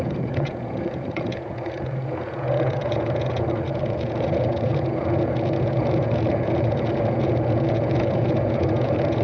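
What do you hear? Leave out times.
Bicycle riding noise on a cyclocross course: tyres rolling over rough ground and drivetrain rattle, with scattered knocks from bumps.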